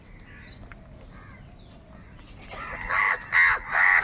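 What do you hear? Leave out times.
House crows cawing.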